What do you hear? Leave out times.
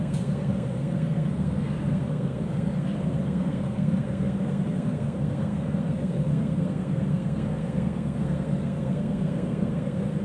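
Steady low drone of a ship's machinery and ventilation on an enclosed mooring deck.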